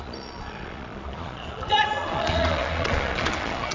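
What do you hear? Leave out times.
A basketball bounced a few times on a hardwood court around a free throw.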